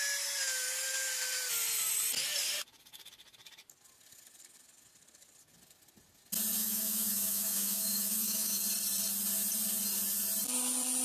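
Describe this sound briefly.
Power tool running against a brass block being cut out for a sword's habaki, in separate stretches with abrupt cuts: first a noisy stretch with wavering pitch.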